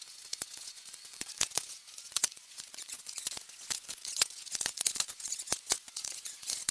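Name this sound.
hand tools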